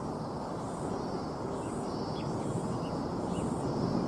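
Outdoor airport ambience: a steady low rush of distant noise, with high-pitched animal chirping repeating about two to three times a second over it.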